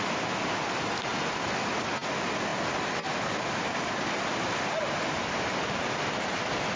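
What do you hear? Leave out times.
Willow Creek cascade: white water tumbling over rock slabs and small drops, a steady rush.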